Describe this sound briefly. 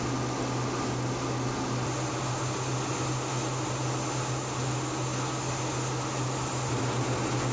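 Steady jet engine noise.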